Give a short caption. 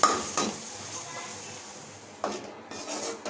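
Hot oil with fried onions and spices in a wok sizzling loudly as water is poured in, with a spatula scraping and stirring.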